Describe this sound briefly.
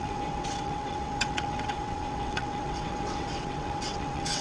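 Small sharp clicks and taps of the oil drain plug and its new seal being handled and threaded back into the oil pan by hand, one louder click early and a scatter of light ticks later. A steady high hum runs underneath.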